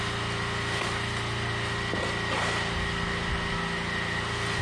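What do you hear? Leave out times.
A fuel-driven pressure washer's engine running steadily in the background, while a shovel scrapes wet silt off block paving and tips it into a bag.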